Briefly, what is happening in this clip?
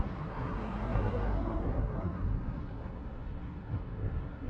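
Road traffic passing close by: a steady rush of vehicles.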